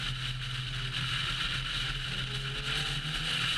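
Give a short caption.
A car driving fast on a highway: steady engine drone and road noise with a strong rushing hiss of wind.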